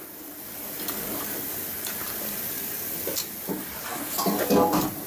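A person chewing, with a few faint mouth clicks and a short voiced grunt about four and a half seconds in, over a steady hiss. The face pulled at the same time suggests the food is sour.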